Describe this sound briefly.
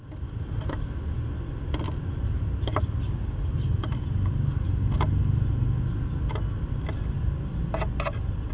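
Eurasian tree sparrow pecking seeds on a wooden feeder board: scattered sharp taps and clicks over a steady low rumble. There are two stretches with a brief silence between them.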